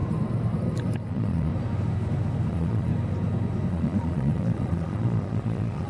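Steady low rumble of background noise in a large hall, with a couple of faint clicks about half a second in.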